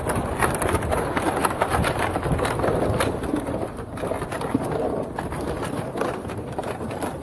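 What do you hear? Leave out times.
Gusty wind on the microphone with a dense, steady crackling and scraping over it, like ice crust or fabric being rubbed.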